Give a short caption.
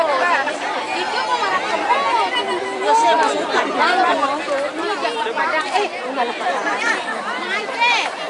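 A large crowd chattering: many voices talking at once, with some higher-pitched calls standing out.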